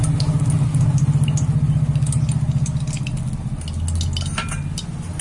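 Hot oil with freshly added ghee sizzling in a wide metal wok, with scattered sharp crackles and pops over a steady low hum.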